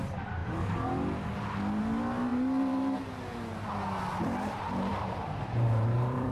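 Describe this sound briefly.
Toyota Altezza SXE10's engine revving up and falling off again and again as the car is driven hard around a cone course.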